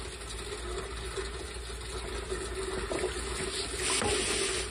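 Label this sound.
tableware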